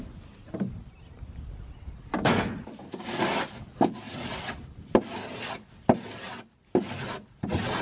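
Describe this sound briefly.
Old bedding being scraped and scooped by hand out of the plastic nesting compartment of an Omlet Eglu chicken coop.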